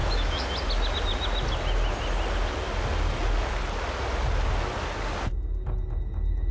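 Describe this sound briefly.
Steady flowing river water.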